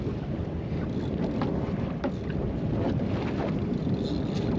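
Wind buffeting the microphone over sea water washing against a boat hull, with a couple of sharp clicks about one and a half seconds in.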